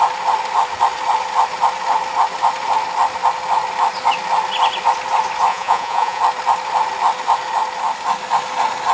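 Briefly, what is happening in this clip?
Motorised toy Thomas the Tank Engine running around a battery-powered playset track: a steady motor hum with a rapid, regular clicking from the drive.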